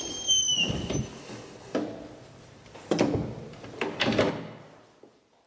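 A door being worked: a high squeal that dips slightly as it stops about half a second in, then a run of thuds and knocks about a second apart that die away.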